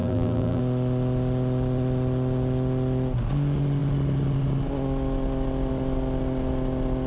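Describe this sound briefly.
Yamaha FZ-09's 847 cc inline-three engine running steadily at cruising speed.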